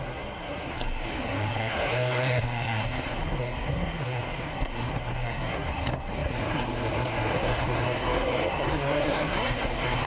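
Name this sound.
car engine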